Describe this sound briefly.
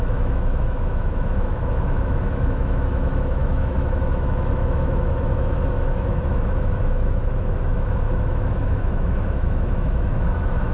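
Semi-truck under way: a steady engine drone with a few held tones over a deep road rumble, unchanging throughout.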